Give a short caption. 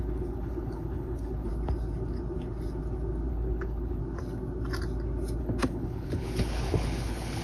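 Steady low room hum with a few faint, scattered clicks and small taps.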